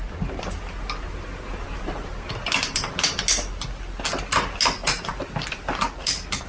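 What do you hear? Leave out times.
Small ratcheting driver clicking in quick irregular runs as the screws holding the throttle position sensor are loosened on a Toyota 4A-GE throttle body.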